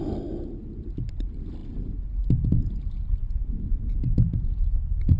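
Paddling a sit-on-top kayak: a paddle stroke swishes through the water, and the paddle knocks against the hull several times, over a steady low rumble.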